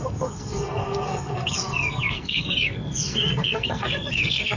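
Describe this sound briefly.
Native chickens clucking now and then, with a dense run of short, high chirps and peeps throughout.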